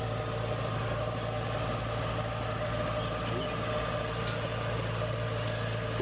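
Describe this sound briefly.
Diesel engine of farm machinery running steadily at constant speed, a deep even hum with no change in revs.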